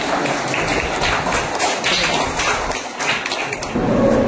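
Scattered applause from a small group of people, many irregular claps, giving way to voices about four seconds in.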